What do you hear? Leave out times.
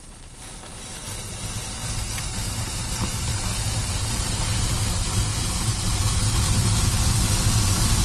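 Thousands of matchstick heads catching fire in a chain reaction.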